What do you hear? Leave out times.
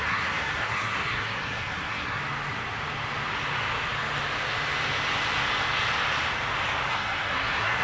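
New Holland CR10.90 combine harvesters running at work in wheat: a steady engine drone under a dense rushing hiss from the threshing and straw-handling machinery, with a thin high whine held throughout.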